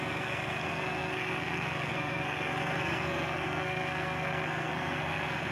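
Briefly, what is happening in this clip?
Massey Ferguson 385 tractor's diesel engine running steadily, pulling a heavily loaded sugarcane trolley.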